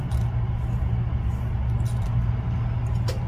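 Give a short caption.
Steady low background hum.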